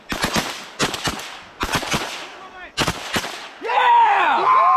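Waterfowl hunters' shotguns firing a volley of about eight shots in quick pairs over the first three and a half seconds. Then, near the end, a loud tangle of overlapping drawn-out calls rising and falling in pitch.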